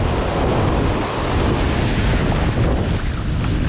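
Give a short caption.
Small ocean waves breaking and washing up the sand.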